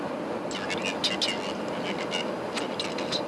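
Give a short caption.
Steady in-flight cabin noise of a Boeing KC-135R Stratotanker, the rumble of its engines and airflow heard from the boom operator's pod.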